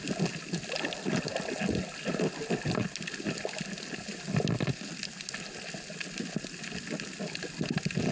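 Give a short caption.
Underwater sound on a coral reef: a steady wash of water noise, with many sharp, irregular clicks and crackles typical of a reef heard underwater.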